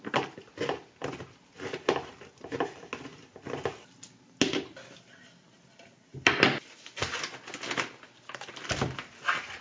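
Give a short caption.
Fingers typing on a computer keyboard, a run of fine clicks. Later, after a stretch of scattered clicking and clatter, a kitchen knife chops an onion on a wooden cutting board.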